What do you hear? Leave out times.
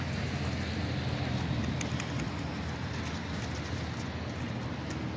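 Steady low rumble with a hiss over it: outdoor background noise, with a few faint high ticks.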